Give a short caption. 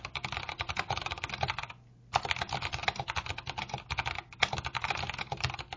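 Fast typing on a custom 60% mechanical keyboard with Kailh Box Brown tactile switches, thick PBT keycaps and a wooden case: a dense, continuous clatter of keystrokes.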